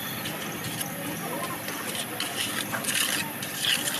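Steel mason's trowel scraping and patting wet cement mortar on top of a brick wall, with a cluster of short, sharp scrapes and taps in the second half over a steady hiss.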